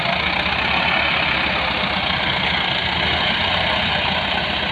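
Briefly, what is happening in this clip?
Diesel farm tractor engines running under load as the tractors push soil with front blades. The engine noise swells and eases as they work.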